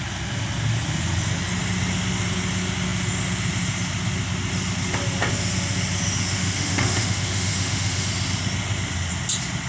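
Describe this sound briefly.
Diesel dump truck engine running while its hydraulic hoist tips the bed up.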